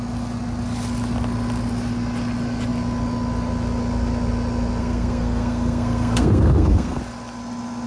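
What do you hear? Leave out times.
Outdoor heat pump condensing unit running: a steady hum with the rumble of the condenser fan.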